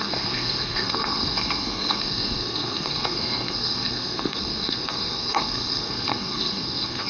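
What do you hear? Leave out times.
A steady, high-pitched chorus of night insects, crickets trilling without a break. A few sharp clicks are scattered through.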